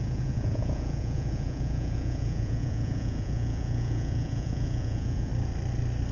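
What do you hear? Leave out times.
Quad bike (ATV) engine running steadily under way on a dirt track.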